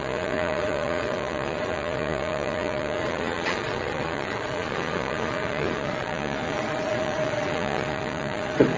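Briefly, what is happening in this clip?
Vacuum cleaner running steadily, a hiss of moving air with a thin steady whine.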